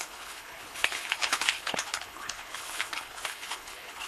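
Foil face-mask sachets being handled and shuffled: faint crinkling with irregular small clicks, busiest in the first couple of seconds.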